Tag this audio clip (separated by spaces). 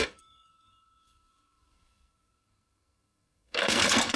Tonal Ringing Plastic Finish Rattling Bell Hit Handset Boom Old Clink Crash SABA-W48 Impact Telephone METAL